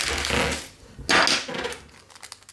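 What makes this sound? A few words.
plastic bag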